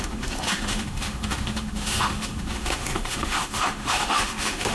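A passport being pushed into a tight cardboard passport sleeve: stiff card and passport cover rubbing and scraping, with small irregular taps and clicks.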